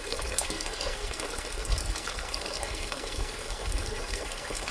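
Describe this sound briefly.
Waterfall splashing down rock ledges into a pool, a steady rush of falling water.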